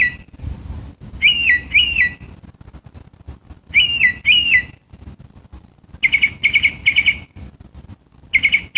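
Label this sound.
songbird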